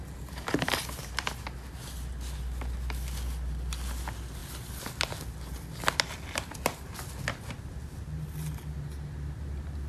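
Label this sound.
plastic bag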